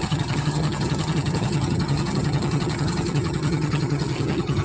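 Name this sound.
vehicle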